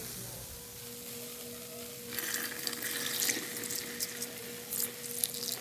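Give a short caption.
Soapy sponge being squeezed in sudsy water.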